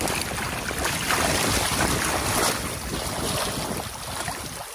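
Water rushing and splashing through a breach in a beaver dam, churned by wading boots and a long-handled tool pulling at the dam debris. It eases off about four seconds in.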